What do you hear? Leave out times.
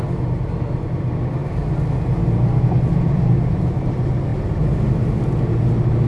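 Setra S 415 NF low-floor city bus's diesel engine running, a steady low drone that rises and falls in pitch, with a few short clicks and knocks.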